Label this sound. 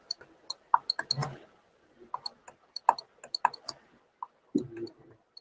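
stylus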